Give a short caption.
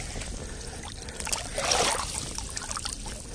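Water sloshing and trickling as a fishing net is worked in creek water.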